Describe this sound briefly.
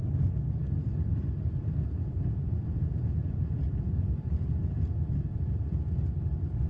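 Boeing 787-8 cabin noise during the takeoff roll: the engines at takeoff thrust and the rumble of the wheels on the runway make a loud, steady low roar as the jet picks up speed.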